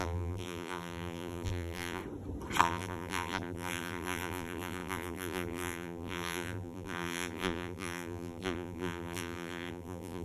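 Homemade glue-and-detergent slime being kneaded and squished by hand in a plastic bowl: faint soft rubbing with many small clicks, and a sharper knock at the start and another about three seconds in.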